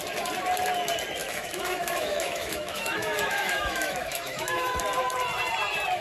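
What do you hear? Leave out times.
A small crowd of football spectators talking and calling out over one another.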